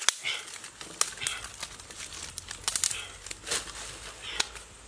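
Dry leaves and twigs rustling and crackling as a small smoky leaf-and-stick fire is stoked by hand, with irregular sharp snaps.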